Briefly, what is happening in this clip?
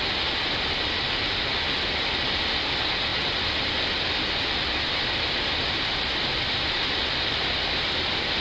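Steady flight-deck noise of an Airbus A320 on approach: an even, unchanging rush of airflow and cabin air.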